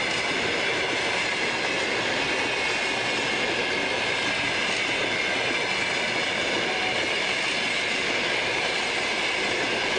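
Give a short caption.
Express passenger train behind a ChS7 DC electric locomotive passing close by at speed.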